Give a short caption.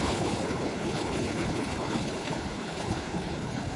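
Sea waves breaking over rocks and washing up a sandy beach.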